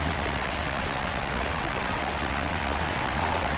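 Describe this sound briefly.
Steady outdoor background noise with a constant low hum.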